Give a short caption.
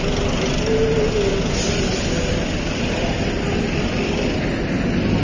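Diesel bus engines idling steadily.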